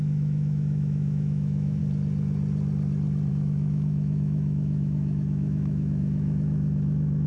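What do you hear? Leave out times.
Nissan Skyline's RB26 straight-six with an HKS turbo idling steadily at an even, unchanging pitch.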